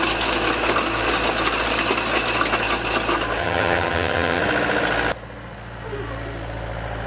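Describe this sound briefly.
REMU Crossover screening bucket on an excavator running, its screen rattling as soil sifts through and pours out, over the excavator's engine.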